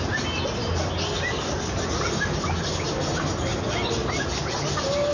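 Birds chirping and calling: many short, scattered chirps overlapping, with one brief held whistle near the end.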